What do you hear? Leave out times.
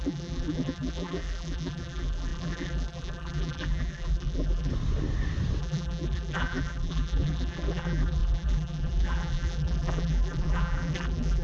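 Wind rumbling on the microphone, with the snowboard scraping and hissing over snow as it slides downhill, steady throughout.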